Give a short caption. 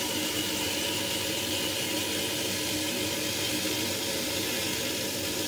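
Dual-head laser cutter running while it cuts birch plywood: a steady machine hum.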